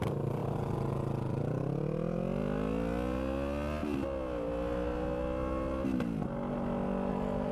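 2019 Yamaha R3's parallel-twin engine under way: it holds a steady pitch, then climbs in pitch for about two seconds as it accelerates. It breaks and drops at an upshift about halfway through, then drops again at a second shift a couple of seconds later and settles into a steady run.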